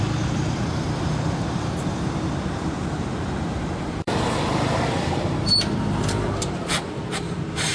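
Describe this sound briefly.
City street traffic: vehicles passing in a steady rush of engine and road noise.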